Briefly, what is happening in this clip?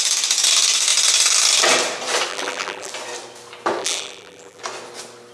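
Hand-cranked World War II era bomb hoist clicking rapidly and steadily as it is wound to lift a portable generator on its chain.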